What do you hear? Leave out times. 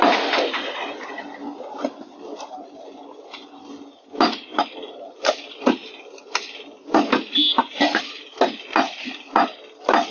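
Butcher's cleaver chopping beef on a wooden log block.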